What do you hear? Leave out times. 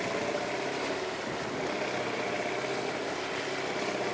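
Large tub grinder running steadily, its diesel engine and spinning tub grinding hay bales. The engine's pitch holds mostly steady.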